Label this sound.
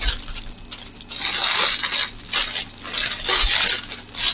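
plastic bag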